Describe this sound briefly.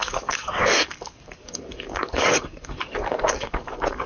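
Close-miked eating of glazed cola chicken wings.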